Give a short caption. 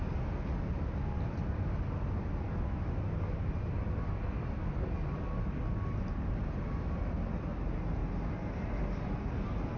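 Steady city street ambience dominated by the rumble of passing road traffic.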